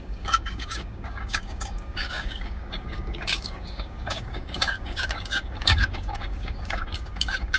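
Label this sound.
spoon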